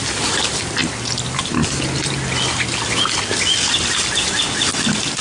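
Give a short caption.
Young hogs grunting now and then, a few short low grunts, among scattered sharp clicks and rustles of the animals moving about.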